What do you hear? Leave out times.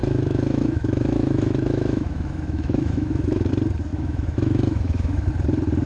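Yamaha TT-R230 trail bike's air-cooled four-stroke single-cylinder engine under way.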